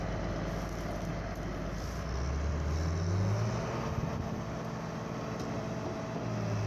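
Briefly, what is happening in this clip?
Heavy diesel engine running during a cable-winch recovery of a tipped track loader.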